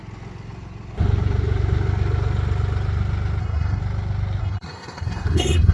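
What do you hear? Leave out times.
A John Deere 5310 farm tractor's three-cylinder diesel engine running, heard in short clips that cut in and out abruptly.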